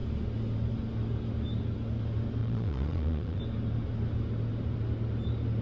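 KONE traction elevator car travelling upward, a steady low hum and rumble of the car in motion heard from inside the cab, with faint short high pips about every two seconds.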